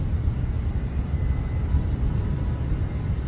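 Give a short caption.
Storm wind and heavy rain: a steady rushing hiss with low, uneven buffeting of wind on the microphone.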